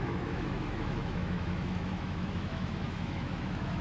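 Dodge Challenger's V8 engine idling steadily, with an even low note.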